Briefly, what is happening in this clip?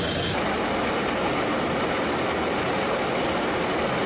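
Tu-95 bomber's four NK-12 turboprop engines and contra-rotating propellers running, a loud steady rush of engine and propeller noise.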